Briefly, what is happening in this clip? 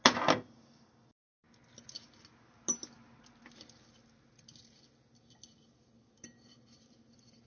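Metal fork clinking and tapping against a ceramic plate of fried food.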